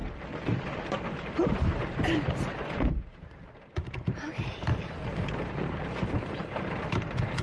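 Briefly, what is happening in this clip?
Handling noises inside a parked car: several heavy thumps, like a car door shutting, amid many small clicks and keys jangling.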